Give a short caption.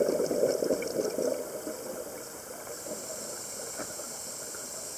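Underwater sound of a scuba diver's exhaled bubbles.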